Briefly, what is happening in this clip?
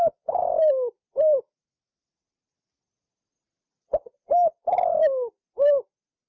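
Spotted dove (tekukur) cooing loudly as a lure call.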